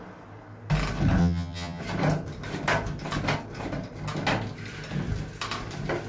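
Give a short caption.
Round metal doorknob lockset being handled and fitted on a wooden door: scattered clicks and knocks of metal parts.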